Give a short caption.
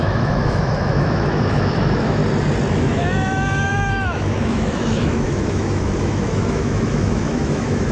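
A propeller jump plane's engine running, a steady loud drone throughout.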